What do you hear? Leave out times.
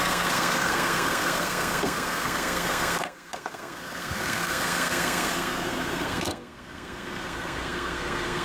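A 2005 Dodge Neon's 2.0-litre four-cylinder engine idling steadily.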